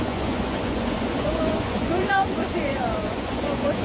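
Steady rush of a small mountain stream flowing over rocks, with people's voices over it and a short loud voiced burst about halfway through.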